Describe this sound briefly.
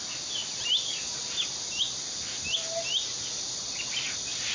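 Many short, quick bird chirps, some sliding upward, scattered over a steady high-pitched insect drone.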